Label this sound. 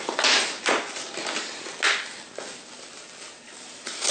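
plastic film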